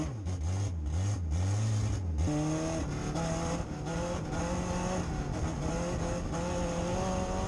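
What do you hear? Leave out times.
Dirt-track race car engine heard from inside the cockpit, its pitch rising and falling through the turns of the oval.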